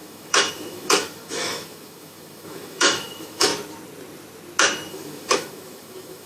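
Plastic Pie Face game handle being cranked: six sharp clicks, coming in three pairs about two seconds apart.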